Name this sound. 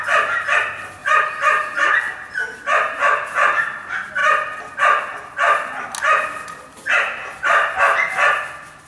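dog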